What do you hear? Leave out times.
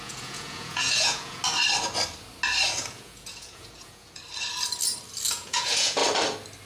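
A metal spoon scraping and clinking against a plate as a tempering of mustard seeds and dried red chillies is spooned onto the slices.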